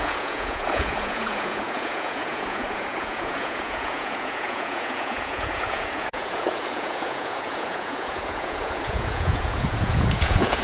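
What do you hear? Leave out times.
Running stream water: a steady rushing.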